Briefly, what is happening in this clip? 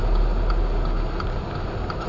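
Car engine idling, heard from inside the cabin as a steady low rumble.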